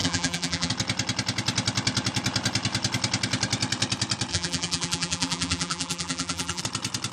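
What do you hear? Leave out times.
Small wooden boat's engine running steadily while underway, a rapid, even pulsing at a near-constant pitch.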